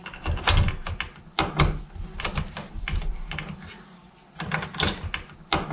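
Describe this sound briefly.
Irregular light clicks and taps of a light switch being handled and seated into a plastic electrical wall box.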